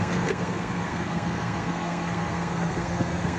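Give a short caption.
Valtra tractor's diesel engine running steadily as it reverses a trailer.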